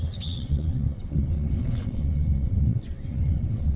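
Steady low outdoor background rumble, with a few short bird chirps in the first second.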